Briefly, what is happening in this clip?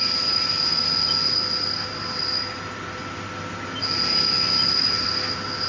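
Haas CNC mill drilling billet aluminium with a U-drill: a steady high-pitched cutting squeal over the machine's steady hum.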